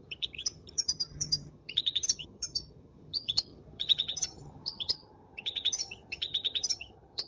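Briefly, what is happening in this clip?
Female European goldfinch calling.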